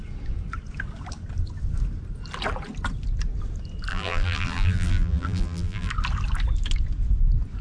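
Water splashing and trickling around a canoe as it is paddled, in short clusters a second or two apart, over a steady low wind rumble on the microphone. A louder low thump comes near the end.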